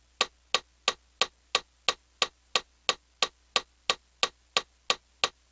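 Metronome clicking steadily at about 179 beats per minute, close to three quiet clicks a second, counting in the tempo before the piano comes in.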